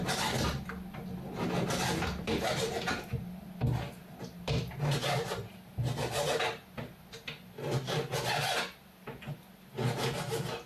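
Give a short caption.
Kitchen knife cutting thawed liver on a wooden cutting board: irregular scraping and sawing strokes, broken by sharp knocks of the blade against the board.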